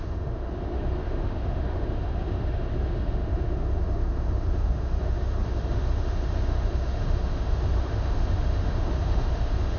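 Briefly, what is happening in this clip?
Car driving slowly along a dirt track, heard from an onboard camera.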